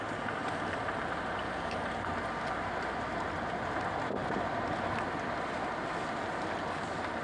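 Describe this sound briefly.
A steady rushing noise, wind-like.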